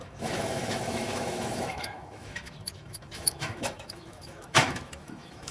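Metal clinks and knocks of wheel nuts being threaded onto a truck's wheel studs by hand, with one sharp knock about four and a half seconds in. For about a second and a half near the start a steady mechanical noise runs underneath.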